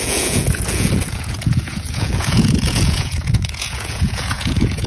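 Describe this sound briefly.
Wind buffeting the microphone in irregular low rumbles, with a steady hiss over it.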